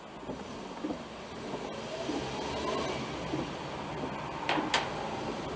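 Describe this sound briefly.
Car engine and road noise heard from inside the cabin, rising in level and pitch as the car pulls away from a stop.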